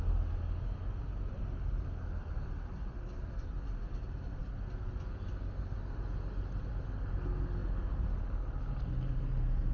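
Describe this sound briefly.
City road traffic: vehicles passing on the street with a steady low rumble that swells and eases as they go by.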